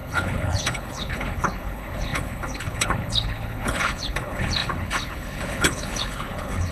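Scattered light metallic clicks and scrapes of an open-end wrench working the tie-rod end lock nut on a Mitsubishi L300's front steering, loosened to adjust the toe. Short high chirps sound here and there.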